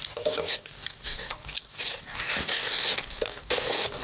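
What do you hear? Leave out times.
Cooking clatter: ingredients dropped and handled in a black metal wok of water, with many short clinks, taps and scrapes.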